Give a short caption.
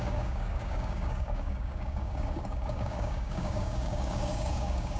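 Car driving.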